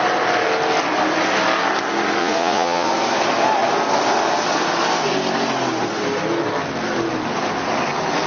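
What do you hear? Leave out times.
Several dirt-track race cars running around the oval together, their engine notes overlapping and rising and falling continuously as they accelerate and ease off.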